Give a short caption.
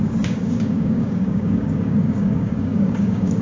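Steady low hum of background noise, even in level, with a few faint ticks.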